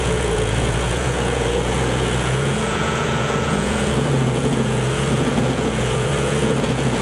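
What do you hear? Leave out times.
Carlton 7015 stump grinder running at work, its cutter wheel grinding through a stump and soil. The engine runs steadily, its note shifting up and down now and then.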